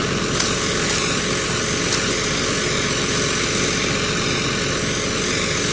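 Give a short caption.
Farm tractor and air seeder running steadily.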